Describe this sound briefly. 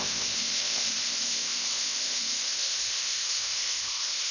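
Steam locomotive L 509, an 1877 2-4-0 side tank engine, hissing loudly with steam blowing out around its wheels.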